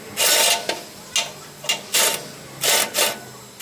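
A wrench working bolts on the steel frame of a concrete block machine: short metallic rasps and sharp clicks come in quick, irregular bursts, about half a dozen in all.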